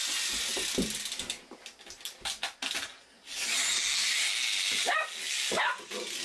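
A loud hissing rush of noise about three and a half seconds in, then a boxer dog giving three short yelps near the end.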